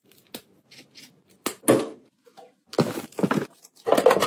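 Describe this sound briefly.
Unboxing handling sounds: packaging tearing and rustling, with clicks and knocks of a pink plastic toy locker's doors and parts being handled, in short bursts with pauses between.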